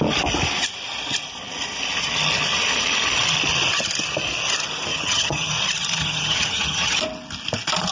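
Small battery-powered toy train motors whirring steadily, with sharp clicks and knocks from plastic track pieces and engines being handled, mostly near the start and near the end.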